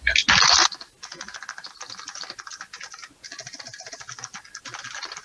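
A brief loud burst of noise about half a second in, then faint, rapid computer-keyboard key clicks of someone typing.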